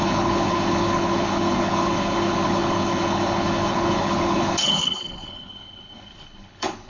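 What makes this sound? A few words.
microwave oven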